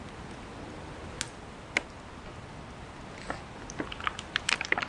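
Plastic-and-cardboard packaging of a miniature rum gift box being handled: a couple of single clicks, then a quick run of crackling clicks near the end as a miniature bottle is worked out of the box.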